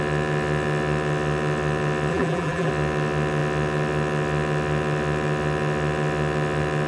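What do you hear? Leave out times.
Combustion analyzer's sampling pump running steadily as it draws air from the tent, a hum with a fast, regular low pulse.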